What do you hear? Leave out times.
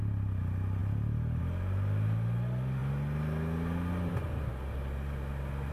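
Can-Am Spyder F3's three-cylinder engine idling.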